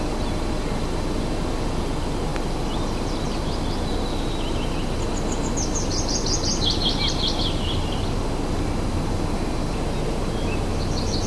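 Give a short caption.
Songbirds singing in the woods.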